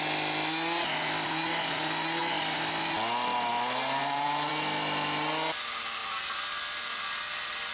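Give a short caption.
Carving chainsaw with a narrow carving bar cutting into black locust wood, its engine speed rising and falling as the chain bites.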